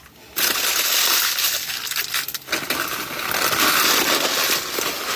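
Takeout food packaging crinkling and rustling close to the microphone as fried chicken is handled, starting just under half a second in and loudest about three and a half seconds in.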